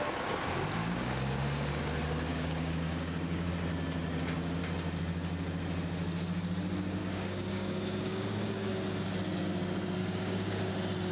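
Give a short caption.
Heavy diesel engines of a log loader and a logging truck at work.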